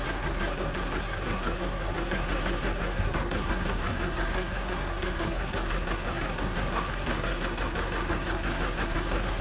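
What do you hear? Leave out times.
A vehicle engine idling steadily, with an even hum that does not change.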